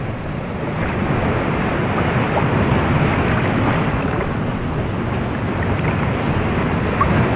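Ocean surf washing on a beach, a steady rushing noise. It fades back in just after the start, then slowly grows louder.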